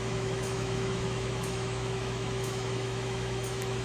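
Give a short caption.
Steady mechanical hum: a constant low drone with a fainter higher steady tone over an even rushing noise.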